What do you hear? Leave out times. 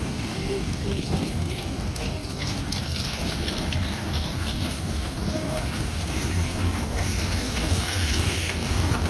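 Water spraying steadily from a hand-held hose nozzle onto a dog's wet coat and splashing on the tiled floor of a dog-wash tub.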